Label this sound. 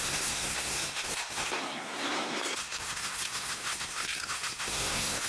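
hose spray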